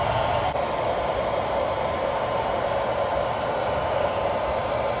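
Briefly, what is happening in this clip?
Handheld hair dryer running steadily, blowing hot air at close range onto a row of crayons to melt the wax.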